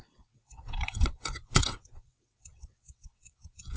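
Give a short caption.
Scattered clicks and taps of a computer mouse and keyboard.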